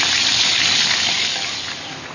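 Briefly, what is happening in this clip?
Hot oil in a steel wok sizzling hard around battered food frying.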